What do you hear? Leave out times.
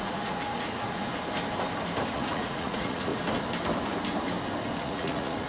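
Narrow-gauge steam train rolling slowly, with a steady hiss of steam from the locomotive and scattered clicks and knocks from the wheels over the rail joints.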